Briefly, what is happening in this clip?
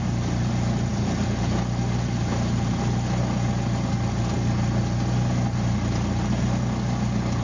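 A vehicle's engine running at a steady pitch while riding along the road, under steady road and wind noise.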